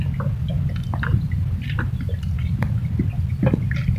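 Water lapping and dripping against a small wooden rowing boat, heard as scattered short splashes and ticks over a steady low rumble.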